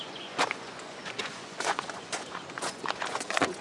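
Footsteps crunching on a gravel driveway: a series of uneven steps, about two a second.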